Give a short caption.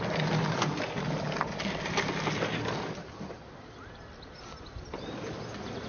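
Electric drive and arm motors of a Remotec bomb-disposal robot whirring in intermittent spells as it drives and moves its manipulator.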